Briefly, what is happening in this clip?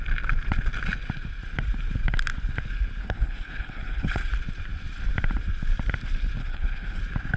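Mountain bike descending fast over a rough gravel track: wind buffeting the camera microphone and tyres rumbling, with frequent short knocks and rattles as the bike hits bumps. A steady high buzz sits over it throughout.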